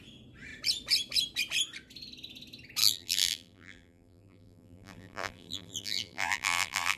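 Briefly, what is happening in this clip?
Javan myna (jalak kebo) singing: fast runs of harsh clicks and chatter mixed with squawks and whistled notes, broken by two short pauses.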